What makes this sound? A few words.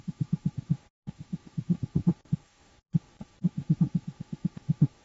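pulsing hum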